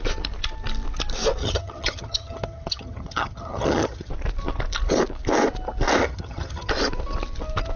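Close-miked eating of thick noodles in sauce: wet chewing and mouth clicks throughout, with several short slurps in the second half as noodles are drawn into the mouth.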